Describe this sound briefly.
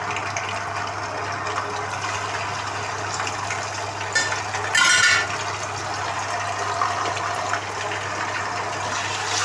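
Ginger-garlic paste and cumin seeds sizzling in hot oil in a nonstick wok.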